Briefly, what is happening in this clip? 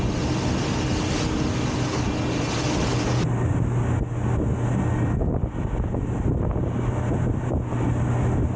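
Suzuki outboard motor running steadily at cruising speed, with water rushing along the hull and wind buffeting the microphone.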